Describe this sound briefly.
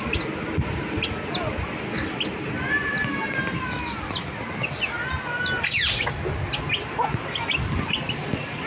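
Domestic hen and chicks calling, with many short, high cheeps from the chicks and repeated longer, arched calls at a lower pitch.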